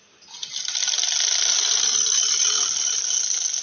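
Sewing machine running a seam: a rapid, steady mechanical clatter of needle strokes that starts about half a second in, builds up over the next half second and stops near the end.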